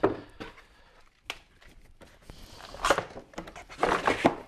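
Molded pulp packing inserts and a cardboard box being handled: rustling and scraping as the inserts are lifted out, with a sharp tap about one and a half seconds in and louder scrapes near three seconds and again toward the end.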